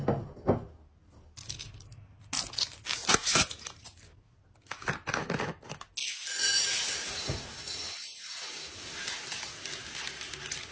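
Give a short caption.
Laundry scent booster beads poured from a plastic bottle into a glass jar.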